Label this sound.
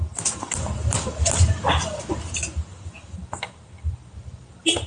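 clicks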